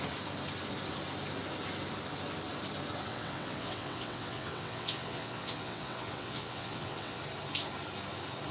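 Shower running: a steady hiss of water spraying and falling in a shower stall, with a few faint ticks of drops.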